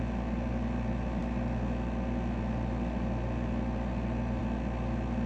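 Steady background hum with a faint hiss and a few thin, unchanging tones; nothing starts or stops.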